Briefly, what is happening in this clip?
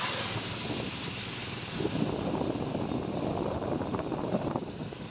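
A vehicle's engine running steadily with a low hum as it drives along a road. Several louder rushes of noise pass over it.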